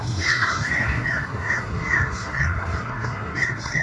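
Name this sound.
bird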